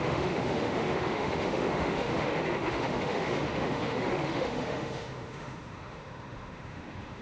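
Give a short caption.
Passenger train hauled by a diesel locomotive approaching at speed: a short blast of the locomotive's multi-tone horn.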